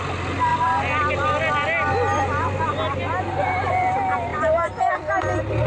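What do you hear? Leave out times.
JCB backhoe loader's diesel engine running steadily, with people talking over it.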